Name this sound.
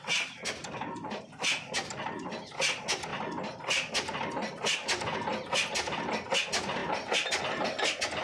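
diesel engine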